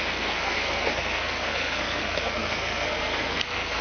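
Steady rushing noise of a fast-flowing, flood-swollen river in spate.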